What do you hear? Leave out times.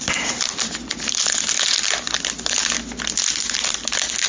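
Foil Panini Playoff football card pack crinkling and tearing as it is pulled open by hand: a dense run of crackling.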